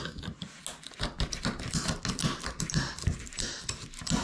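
Flat-blade screwdriver prying and scraping at the metal shield over the processor on a cordless phone's circuit board: a quick, irregular run of sharp metal clicks and scrapes.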